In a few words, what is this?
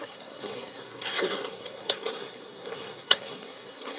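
cooking pot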